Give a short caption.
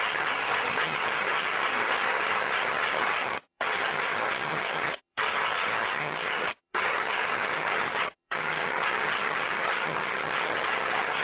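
Audience applauding steadily, cut by several brief dropouts where the sound vanishes completely.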